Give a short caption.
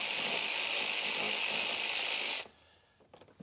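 Cordless drill spinning a socket on a long extension against a door hinge bolt to back it out.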